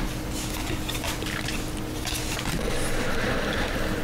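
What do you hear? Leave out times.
Baseball trading cards being flipped and slid over one another in the hands.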